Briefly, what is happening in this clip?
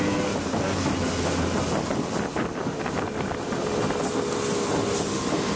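Small outboard motor on an open boat running at speed.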